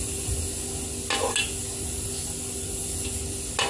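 Three light clicks of a plastic measuring spoon knocking as egg flan mixture is spooned into silicone cups, two close together and one near the end, over a faint steady hum.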